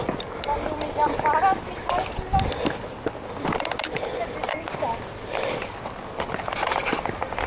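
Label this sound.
breathing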